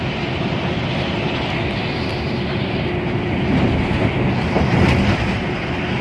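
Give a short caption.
Inside a coach bus cruising at highway speed: a steady drone of engine, tyre and road noise, with rattling from the cabin and a few louder knocks.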